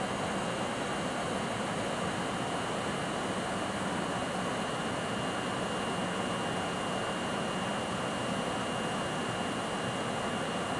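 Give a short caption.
EF64 1000-series electric locomotives standing with their cooling blowers running.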